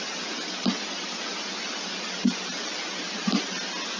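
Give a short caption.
Computer mouse button clicks.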